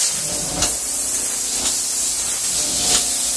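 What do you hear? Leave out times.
Laser tube cutting machine at work: a steady high hiss of assist gas at the cutting head.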